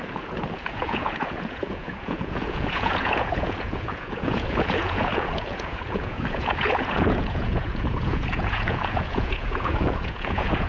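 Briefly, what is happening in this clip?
Strong wind buffeting the microphone in a low rumble, with water splashing and slapping irregularly around an Intex Challenger K1 inflatable kayak.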